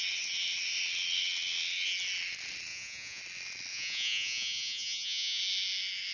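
Cicadas buzzing loudly: a steady, high-pitched drone that wavers up and down, dipping slightly about two and a half to three and a half seconds in.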